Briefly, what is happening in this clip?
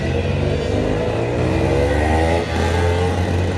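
A pack of 100cc two-stroke racing kart engines lapping the circuit, several engine notes revving up and down over one another as the karts brake and accelerate through the corners.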